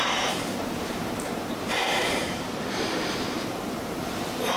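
A man breathing hard from the effort of holding a boat-pose core exercise, with a short, hissy breath about every two seconds.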